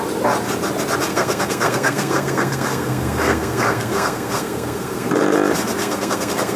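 Small paintbrush dabbing and scraping acrylic paint across a canvas: faint, quick scratchy strokes, with one brief louder rasp about five and a half seconds in.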